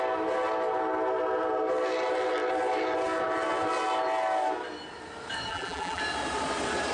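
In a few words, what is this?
passenger train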